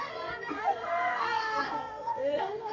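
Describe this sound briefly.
Several people talking and calling out over one another: loud, excited group chatter.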